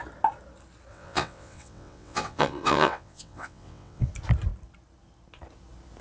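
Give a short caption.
Close-miked eating sounds.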